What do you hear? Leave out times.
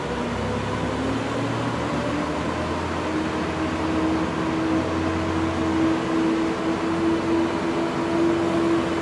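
Zamboni ice resurfacer running with a steady engine hum over an even hiss.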